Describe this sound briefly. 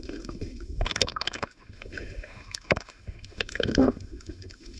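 Water sloshing and gurgling around a camera held underwater by a swimmer, over a steady low rumble, with scattered sharp clicks and knocks.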